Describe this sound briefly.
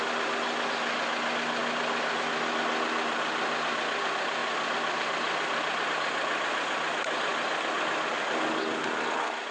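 Level crossing warning alarm sounding steadily while the red lights flash, over a continuous rumble.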